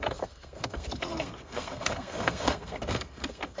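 Paper shopping bags rustling and crinkling as they are grabbed and moved about inside a car, with irregular small knocks and brushing from the handling.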